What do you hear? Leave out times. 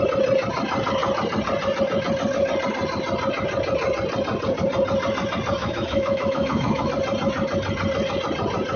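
Small fishing boat's engine running steadily, a constant hum with a fast even pulse.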